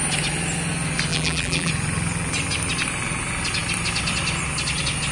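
Outdoor insect chorus: a steady high-pitched drone with bursts of rapid clicking chirps, over a low steady hum.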